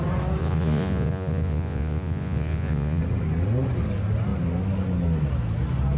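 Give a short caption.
Engines of cars driving past, with a low engine drone whose pitch dips and rises as they move off.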